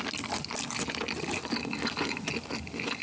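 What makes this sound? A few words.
chewing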